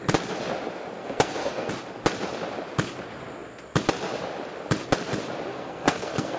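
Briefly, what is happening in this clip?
Dark Gold Box consumer fireworks cake firing shot after shot.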